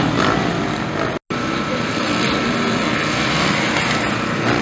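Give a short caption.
Motocross dirt bike engines running on a dirt track, their pitch rising and falling as the riders work the throttle.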